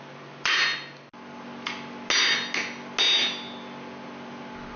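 Hammer blows on a hot set (hot-cutting chisel) held on a red-hot steel bar over the anvil, splitting the bar. Three sharp ringing metallic strikes, with two lighter taps between them.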